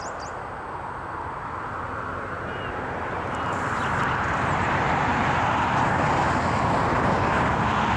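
A vehicle passing by: a steady rushing noise that swells up from about three and a half seconds in, holds, and eases off near the end.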